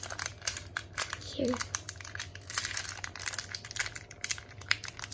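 Clear plastic bag of water-bead gems crinkling in quick, irregular crackles as it is handled and opened.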